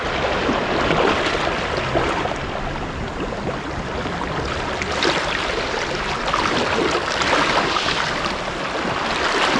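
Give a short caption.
Waves breaking and washing back over a pebble beach.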